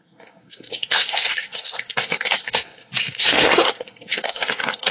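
Foil wrapper of a 2014-15 SP Authentic hockey card pack being torn open and crinkled by hand: a run of crackling bursts, loudest about three and a half seconds in.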